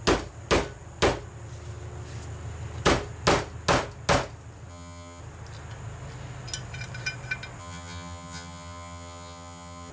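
A transmission valve body knocked against a dead-blow mallet in two sets of four sharp knocks, about two a second, to jar a sticking valve out of its bore. A few seconds later come light metallic clinks of small parts.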